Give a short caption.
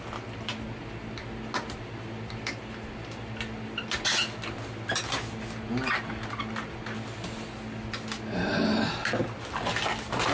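Scattered sharp clicks and taps from a screwdriver and screw being worked into the tail of a foam RC plane, over a steady low hum. The screw is not catching its threads easily.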